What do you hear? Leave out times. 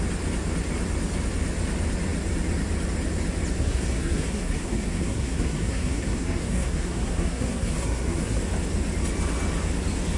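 Freight train in motion: a steady, unbroken rumble of wheels on the rails.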